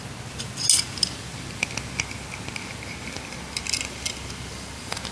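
Small clicks and scrapes of a steel trigger bar and polymer trigger shoe being handled and fitted in a C-clamp, with one sharp click about half a second in and a few lighter ticks after it.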